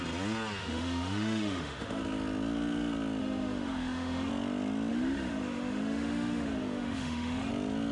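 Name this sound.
motorcycle engine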